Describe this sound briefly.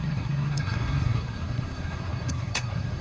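A tractor engine running steadily.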